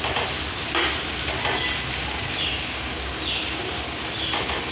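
Smoked pork and pig's feet frying in a wok, a steady sizzle, with a single sharp knock about a second in.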